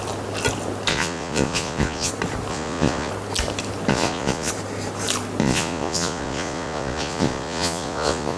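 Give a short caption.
Close-miked chewing and wet mouth sounds of eating rice with curry by hand, many short smacks and clicks, with fingers squishing and mixing rice on a steel plate. A steady low hum sits underneath.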